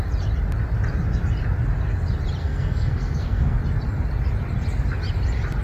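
Eurasian tree sparrows giving many short, high chirps scattered throughout, over a steady low rumble.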